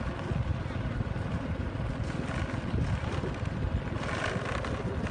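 Motorbike running as it is ridden along, with a low rumble of wind buffeting the microphone.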